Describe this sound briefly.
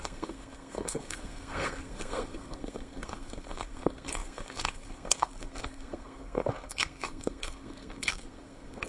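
Close-miked biting and chewing of soft food, with many short wet clicks of the mouth, over a steady low hum.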